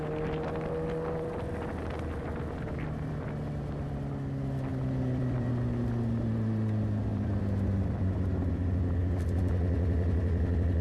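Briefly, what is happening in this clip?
The motorcycle's own engine, heard up close: it winds down as the bike slows, settles into a low steady idle.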